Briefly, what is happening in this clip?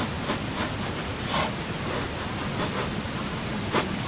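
Metal mechanical pencil drawing lines on sketchbook paper: faint scratchy strokes at irregular intervals over a soft steady hiss.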